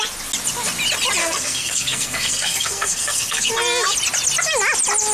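Chickens clucking in short, scattered calls, with one longer call about three and a half seconds in. A fast, high-pitched chirping repeats steadily behind them and grows stronger in the second half.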